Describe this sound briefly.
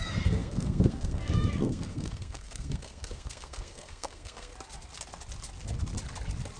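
Horses walking past on a dirt track, their hooves clopping unevenly as many pass, with riders' voices chatting.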